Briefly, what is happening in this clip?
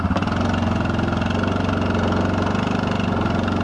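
ATV engine running steadily at low revs as the four-wheeler climbs steep loading ramps onto a trailer.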